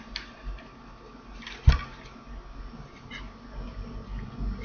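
Hands handling a paper-covered cardboard tube: a few faint clicks and one sharp knock about one and a half seconds in, over a steady low hum.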